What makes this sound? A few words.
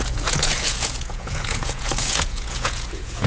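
shrink wrap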